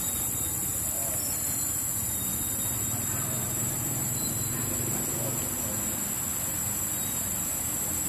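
Steady outdoor ambience: a constant high-pitched insect drone over a low traffic-like rumble, with faint vocal sounds now and then.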